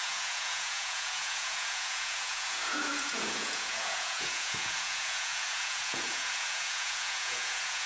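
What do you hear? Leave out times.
Steady hiss with light clicks and rustling as a paper oil filter cartridge is handled and pressed into its plastic housing cap.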